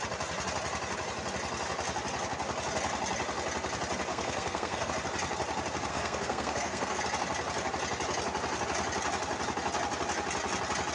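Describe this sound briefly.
Small engine of a self-propelled fodder cutter running steadily with an even, rapid beat while the machine drives forward and mows a standing green fodder crop.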